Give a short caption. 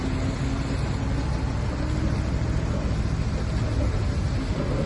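Heavy diesel earthmoving machinery working: a steady low engine rumble with a rough, noisy grinding over it.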